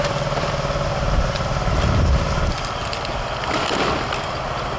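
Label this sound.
tractor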